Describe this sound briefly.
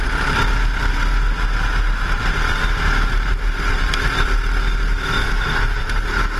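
Go-kart engine running at speed on the track, its pitch rising and falling as the driver accelerates and lifts through the corners, heard from on board the kart.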